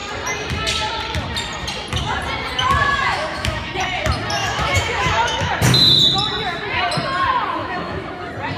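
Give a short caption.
Basketball game in a gymnasium: a ball bouncing on the court amid players' and spectators' voices calling out and talking, with the hall's echo. A few brief high-pitched tones cut through.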